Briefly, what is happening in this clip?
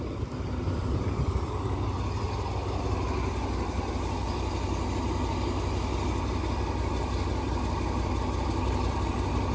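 Steady low diesel engine rumble.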